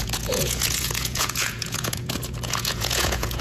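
Foil trading-card pack crinkling and tearing as it is peeled open by hand, a dense, irregular run of crackles.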